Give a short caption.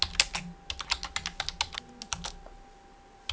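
Typing on a computer keyboard: quick runs of keystrokes.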